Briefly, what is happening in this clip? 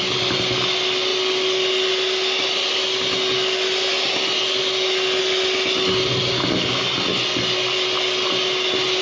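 Imarflex electric hand mixer running steadily with a motor whine, its beaters whipping all-purpose cream and condensed milk in a stainless steel bowl.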